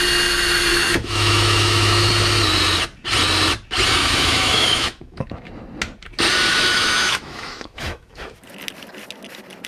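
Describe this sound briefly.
Electric drill with a 1/16-inch bit drilling a pilot hole into wood.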